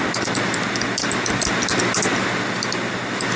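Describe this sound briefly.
Computer keyboard keys clicking as someone types, in quick irregular runs of keystrokes with short pauses between them.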